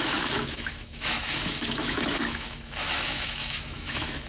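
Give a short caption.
Rinsing a powder-dusted foam sponge in a basin of soapy water.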